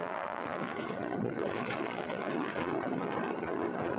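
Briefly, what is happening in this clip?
Wind buffeting the microphone of a moving vehicle, mixed with the vehicle's running and road noise, steady and unbroken.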